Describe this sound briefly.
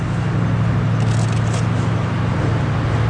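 Patrol vessel's engines running with a steady low drone as the ship approaches at speed.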